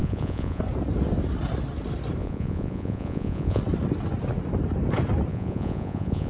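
Vienna ULF low-floor tram rumbling slowly past as it rounds a curve in the track, with a couple of brief clatters about three and a half and four and a half seconds in.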